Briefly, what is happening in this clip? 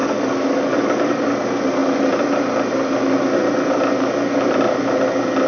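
Drill press switched on and running steadily while its countersink bit with pilot drill bores screw holes into a wooden block.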